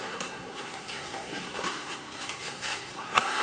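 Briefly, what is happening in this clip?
Badminton rackets striking the shuttlecock in a fast doubles rally.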